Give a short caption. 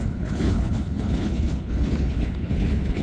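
Freight cars of a Norfolk Southern manifest train rolling past, a steady rumble of wheels on rail.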